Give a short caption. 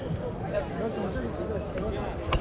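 Background chatter of many voices echoing in a large sports hall.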